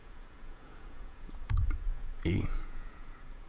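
A single sharp computer-keyboard keystroke about one and a half seconds in, with a dull thump under the click, then a fainter click near the end.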